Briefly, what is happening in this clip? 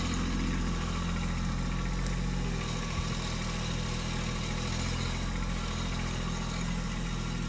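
Kubota B2601 compact tractor's three-cylinder diesel engine idling.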